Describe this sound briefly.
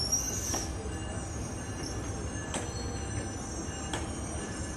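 Metrolink bilevel commuter train rolling slowly along the track, its steel wheels squealing in high, wavering tones over a steady low rumble.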